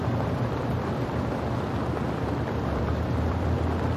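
Steady rain falling, a continuous even hiss with a low rumble underneath that swells a little about three seconds in.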